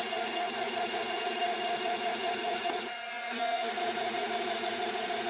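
Forging press running with a steady whine while its dies squeeze a hot san mai billet, with a brief change in tone about three seconds in.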